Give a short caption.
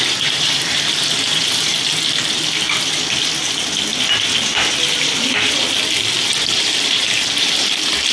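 Breaded chicken pieces deep-frying in hot sunflower oil in a kadai, a steady sizzle as the golden-brown pieces are lifted out. A few sharp metal clinks come from the slotted spoon.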